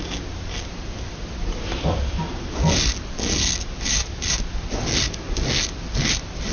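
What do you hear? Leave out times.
Tatara Masamune double-edge safety razor scraping through stubble on a lathered face in short strokes.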